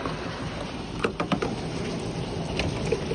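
Steady low rumble of gas station background noise in the rain, with a few sharp clicks about a second in and fainter ones near the end.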